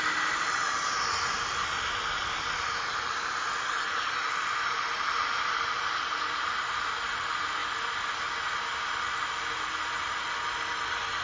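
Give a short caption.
Superflow 1020 flow bench running, its big commercial fans pulling air through a 12-valve Cummins cylinder head's exhaust port.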